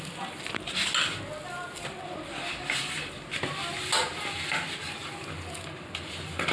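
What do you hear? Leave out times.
Semolina and flour dough being mixed by hand in a stainless steel bowl, with water added a little at a time: uneven scraping and squishing strokes of the hand against the bowl, and a few sharp clicks.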